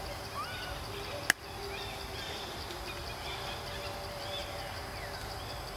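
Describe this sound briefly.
Outdoor forest ambience: scattered short bird chirps over a steady high-pitched insect drone.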